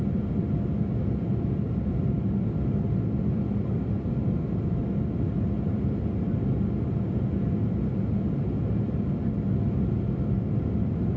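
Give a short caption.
Steady cabin drone inside a KLM Embraer E175 climbing after takeoff: low rumble of its GE CF34 turbofans and rushing air, heard at a window seat over the wing, with a faint steady hum above it.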